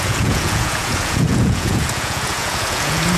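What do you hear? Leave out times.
Shallow floodwater running over the ground, a steady rushing, with louder low sloshing a few times as a wicker basket is worked through it.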